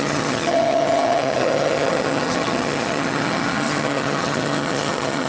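R46 subway car standing at the platform, its onboard equipment humming steadily; about half a second in, a two-note falling chime sounds, the signal that the doors are about to close.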